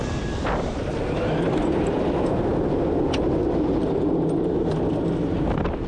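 Premier Rides Skyrocket II coaster train running on its steel track, with a steady rumble of wheels and rushing air, a hum that swells through the middle and a few sharp clicks.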